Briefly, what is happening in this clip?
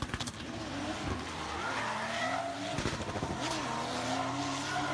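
BMW E46 drift car with a Toyota 2JZ inline-six engine revving up and down over and over while drifting, with sharp pops and bangs from its anti-lag system and the rear tyres squealing and skidding.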